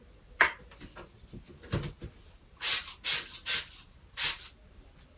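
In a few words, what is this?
hair brushing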